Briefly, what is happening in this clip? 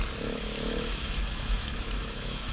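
KTM 500 EXC's single-cylinder four-stroke engine running as the dirt bike rides a rocky gravel trail, heard through a bike-mounted camera with heavy wind rumble on the microphone and a few brief knocks.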